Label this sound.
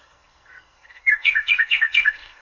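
bird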